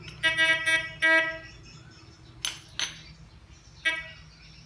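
Metal detector (Gold Bug Pro) giving short buzzy beep tones as metal comes near it, twice in the first second and a half and once more about four seconds in. Between them, a few sharp metallic clinks of a knife and a metal file being handled and set down on a tiled floor.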